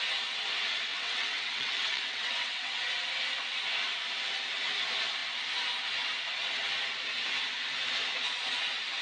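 Sawmill saw cutting sengon wood: a loud, steady, unbroken rushing noise with a faint hum beneath it.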